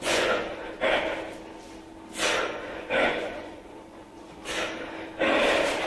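A man breathing hard under load while squatting with two kettlebells: short, hissing breaths in pairs about every two seconds, a sharp breath in and a forced breath out with each squat. A faint steady hum runs underneath.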